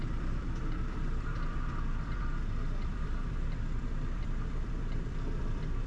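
Heavy goods vehicle's diesel engine idling steadily, a continuous low rumble heard from inside the cab.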